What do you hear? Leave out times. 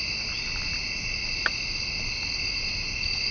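Steady evening chorus of crickets and other insects, a continuous high trilling in two pitch bands.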